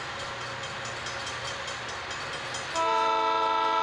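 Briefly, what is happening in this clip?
Southern Pacific EMD six-axle diesel locomotives climbing a grade.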